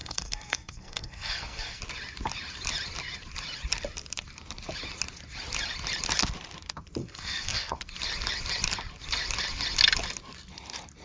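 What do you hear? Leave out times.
Water slapping against a small boat's hull, with a low wind rumble on the microphone and scattered clicks and scrapes from a spinning rod and reel being worked during jigging.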